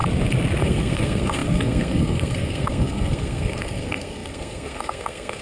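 Wind buffeting the microphone of a camera on a moving mountain bike, mixed with the rumble of its tyres on a rough track. The rumble eases off toward the end, and a few short high chirps come through, the last ones in a quick cluster near the end.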